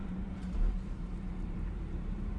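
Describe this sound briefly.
Semi-truck's diesel engine running at low speed, heard from inside the cab as a steady low hum with rumble while the lorry creeps along.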